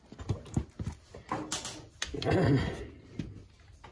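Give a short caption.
Metal clicks, knocks and scraping as a coilover shock absorber's top eye is offered up to a steel shock mount on a tube chassis and a bolt is pushed through. The taps are short and irregular, with a few louder spells of scraping and handling.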